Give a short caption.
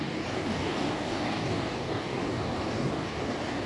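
Fast-flowing brown floodwater from a flash flood rushing across a road and around houses: a steady, loud rush of water, broken by three brief dropouts.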